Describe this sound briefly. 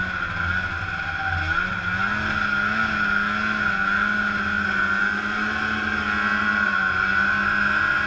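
Ski-Doo snowmobile engine running under way, its revs rising and falling with the throttle over a steady high whine.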